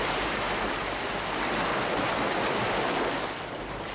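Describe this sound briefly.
Calm sea wash.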